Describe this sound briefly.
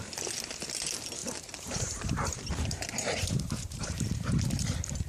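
Dogs on a walk: irregular scuffing and tapping of steps on a paved path, with muffled low thumps and occasional short dog sounds.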